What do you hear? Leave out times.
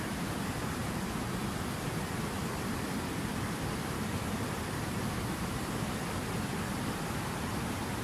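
Fast-flowing mountain river rushing over rocks.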